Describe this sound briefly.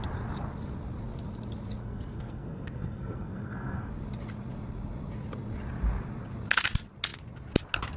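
Handling noise of small metal parts and a plastic parts bag: rustles and light clinks.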